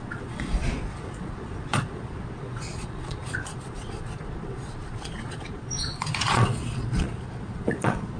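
Kitchen knife cutting into a whole cooked chicken on a cutting board: faint, scattered taps and clicks of the blade on skin and board. A louder cluster of cutting and scraping comes about two-thirds of the way in, with a single sharp tap soon after.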